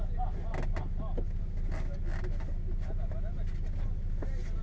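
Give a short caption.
Mazda MX-5 NB 1.8's four-cylinder engine idling steadily, heard from inside the cabin, with a few scattered clicks and rustles.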